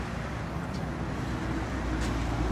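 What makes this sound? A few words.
vehicle engine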